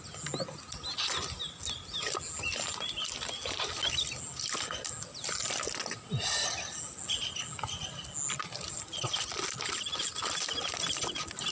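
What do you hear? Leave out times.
Bare hands digging and scooping through thick wet mud, giving irregular wet squelches and slaps.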